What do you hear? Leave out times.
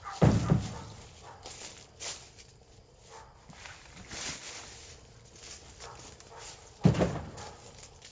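Hammer blows breaking apart an old wooden crate.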